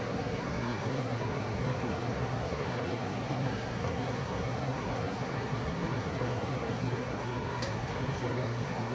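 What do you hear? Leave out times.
Trane two-stage gas furnace running on low fire: the gas burners are lit, and the variable-speed inducer and the blower fan are running.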